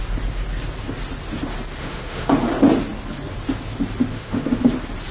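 Whiteboard eraser rubbing across a whiteboard, faint, with two louder short strokes near the middle.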